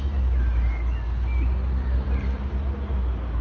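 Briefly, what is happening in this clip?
Small songbirds chirping and singing.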